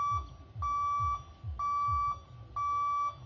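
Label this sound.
train horn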